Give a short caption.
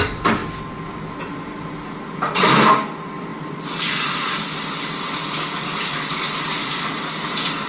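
Pots and kitchen utensils knocking and clinking several times in quick succession.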